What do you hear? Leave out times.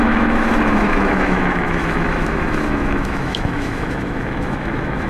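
iSinwheel GT2 electric scooter being ridden on a wet road: wind rushing over the microphone and tyre noise.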